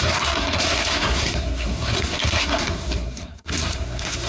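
Plastic packaging crinkling and rustling with sharp crackles as a parcel of clear plastic binder sleeves is unwrapped and handled. The sound briefly cuts out about three and a half seconds in.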